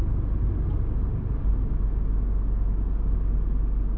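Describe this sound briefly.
Steady low rumble of a car idling while stopped, heard from inside the cabin.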